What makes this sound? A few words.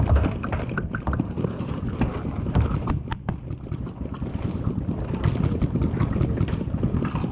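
paintball marker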